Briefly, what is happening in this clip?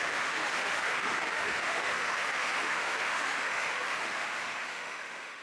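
Large audience applauding.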